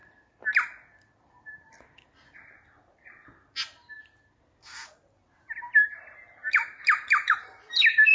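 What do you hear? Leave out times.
Birds calling in the trees.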